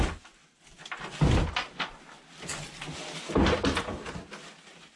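Heavy thumps and rustling as someone moves over a rotting wooden floor strewn with debris. Three heavy thumps, at the start, about one and a half seconds in and about three and a half seconds in, with lighter knocks and rustling in between.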